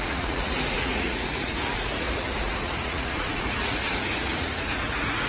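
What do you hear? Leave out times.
Traffic on a rain-soaked road: a steady hiss of tyres on wet asphalt.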